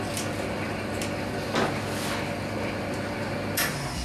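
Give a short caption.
Scissors snipping and hands handling soft cast padding: a few scattered short snips and rubs, over a steady low hum in the room.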